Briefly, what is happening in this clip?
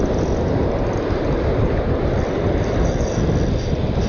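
Heavy wind buffeting the microphone, a steady low rumble, with surf breaking underneath.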